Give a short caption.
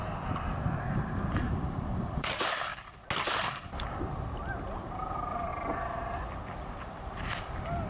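Shotguns firing at driven game birds.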